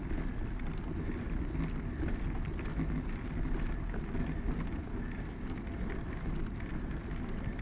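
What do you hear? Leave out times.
Steady low wind rumble on the microphone of a camera riding on a road bike, mixed with the hiss of bicycle tyres rolling on a rough road surface.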